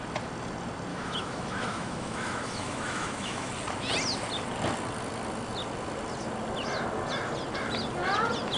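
Songbirds chirping and calling, short high notes and quick sweeps scattered throughout. A lower call repeats about twice a second between about a half and three seconds in.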